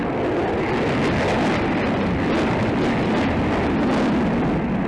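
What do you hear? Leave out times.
Loud jet noise from an F/A-18 Super Hornet's twin engines as the jet flies past.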